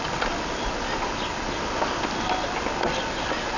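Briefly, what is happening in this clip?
Outdoor ambience of insects chirping steadily at a high pitch, broken by a few short sharp clicks.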